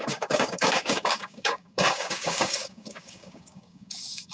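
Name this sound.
card pack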